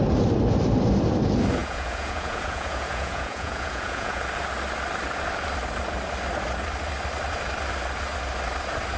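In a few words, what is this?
helicopter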